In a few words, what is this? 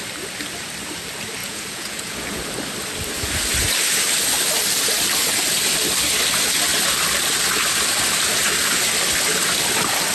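stream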